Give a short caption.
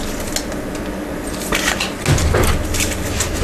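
Scattered light clicks, taps and rustles of hands working at a desk, with a few louder knocks and a faint steady hum underneath.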